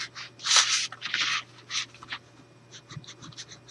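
A hand rubbing firmly over paper, burnishing tape down so it sticks: a series of short, dry rubbing strokes, the loudest about a second in, then lighter scratchy rubs.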